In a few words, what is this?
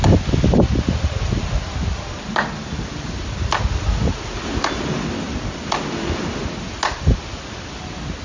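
hand clap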